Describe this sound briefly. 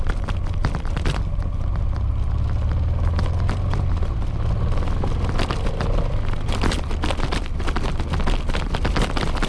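Honda XL700V Transalp motorcycle's V-twin engine running steadily on the move over gravel, under a dense low rumble, with many short knocks and rattles all the way through.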